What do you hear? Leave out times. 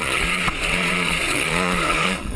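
Yamaha motocross dirt bike engine revving hard and easing off over and over as the rider works the throttle and gears, the pitch climbing and dropping repeatedly with a few short throttle-off dips. Heard from a helmet-mounted camera with steady wind rush over the microphone.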